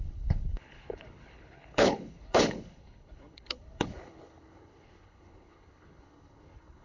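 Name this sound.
shotgun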